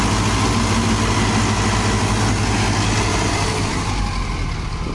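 Mahindra Arjun Novo 655 DI 4WD tractor's diesel engine running steadily as it tows another tractor, a continuous low rumble; its note shifts slightly about four seconds in.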